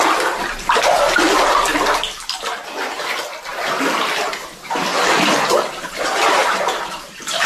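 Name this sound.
footsteps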